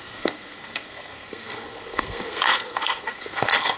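A few faint clicks and light taps from the liquid cooler's plastic pump block and braided hoses being handled, the clearest two about a second apart past halfway.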